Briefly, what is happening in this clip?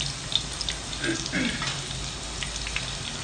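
Sliced onions sizzling in hot oil in a nonstick kadhai, a steady hiss with scattered crackles.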